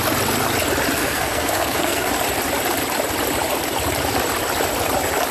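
Steady trickling and running of water in a small ditch stream.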